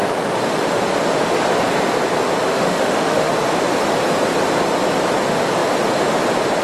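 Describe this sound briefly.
Loud, steady rushing noise of machinery in a large hangar.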